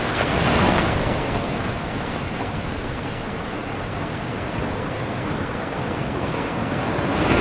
Sound of the waves, Very hot weather, Small port
Zoom H6 XY
馬祖列島 (Lienchiang), 福建省 (Fujian), Mainland - Taiwan Border, 13 October